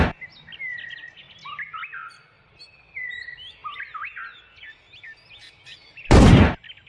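Small birds chirping and calling again and again. A short, loud rush of noise comes right at the start, and another about six seconds in.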